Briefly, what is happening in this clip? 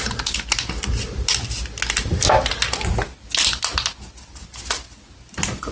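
Foil Pokémon booster pack wrapper crinkling in the hands, with irregular sharp crackles as it is handled and picked at to open it gently.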